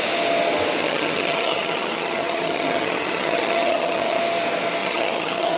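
Shark Navigator Lift-Away upright vacuum running on a bare hardwood floor in its bare-floor setting, brush roll not turning: steady suction noise with a thin high whistle from the motor.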